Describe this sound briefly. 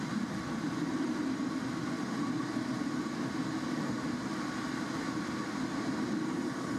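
Porto Metro light-rail tram running along its track, heard from inside the front of the car.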